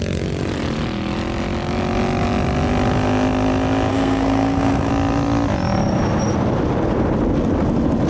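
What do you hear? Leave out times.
A drag-racing motorbike's engine pulls hard under full throttle, its pitch climbing slowly and steadily.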